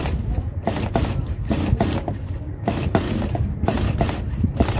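Industrial lockstitch sewing machine stitching a shirt collar band, its needle and feed mechanism clattering rapidly over a low motor hum, in short runs with brief pauses.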